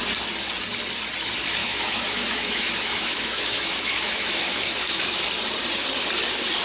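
Water gushing from a bathtub spout into the tub as it fills: a steady rushing hiss that cuts off suddenly near the end.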